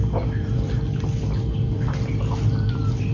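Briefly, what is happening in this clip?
Close-miked wet chewing and lip-smacking of a mouthful of rice and curry, with soft squelches of fingers mixing rice on the plate: many small wet clicks scattered over a steady low hum.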